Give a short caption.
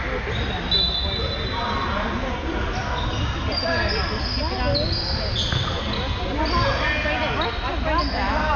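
Basketball game on a hardwood gym court: the ball bouncing, many short high-pitched sneaker squeaks, and indistinct players' and spectators' voices echoing in the large hall, over a steady low rumble.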